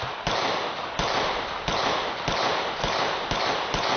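SAR9 X 9mm semi-auto pistol firing a steady string of about eight shots, roughly two a second, each trailing off in an echo. The pistol is firing wet, during the water stage of a torture test, and keeps cycling shot after shot.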